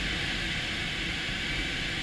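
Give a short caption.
Steady rushing hiss of air over a glider's canopy and cockpit while it is towed aloft behind a tug plane, with a steady low rumble underneath.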